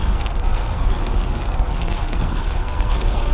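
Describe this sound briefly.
Steady road noise heard inside a 2010 Toyota Camry V6 at highway speed on wet pavement: a low rumble and tyre hiss, with rain spattering on the windshield.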